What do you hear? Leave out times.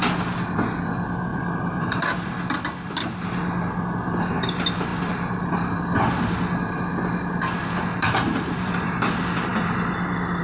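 SANY SY215C crawler excavator's diesel engine running steadily under load.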